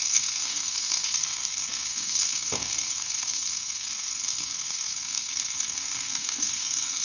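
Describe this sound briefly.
Sliced calabresa sausage sizzling in hot oil in an aluminium frying pan, with a couple of clinks of a fork against the pan as the slices are turned.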